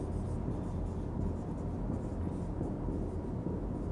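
Felt-tip marker writing on a whiteboard: a run of faint short strokes as words are written out.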